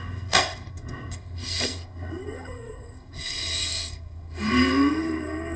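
A man's wordless vocal sounds: breathy gasps and exhalations, then a wavering hummed tone from about four and a half seconds in. A single sharp smack about half a second in is the loudest sound.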